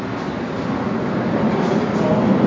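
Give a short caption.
A group of people clapping.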